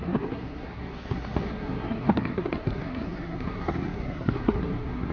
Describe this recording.
The sound of fireworks, Binaural recordings, Sony PCM D50 + Soundman OKM II